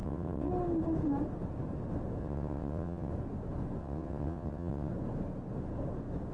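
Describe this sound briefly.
Cabin sound of a Yui Rail 1000-series monorail car with a Hitachi IGBT VVVF inverter: the inverter's tones fall in pitch as the train slows.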